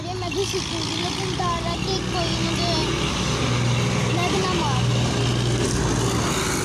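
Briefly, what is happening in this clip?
A steady low engine hum from a vehicle or motor running, with faint voices in the background.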